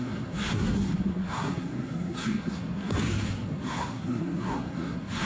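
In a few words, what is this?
barbell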